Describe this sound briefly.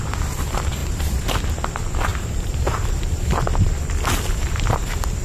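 Footsteps walking steadily along a dirt path strewn with dry leaves and grass, a continuous run of irregular crunching steps.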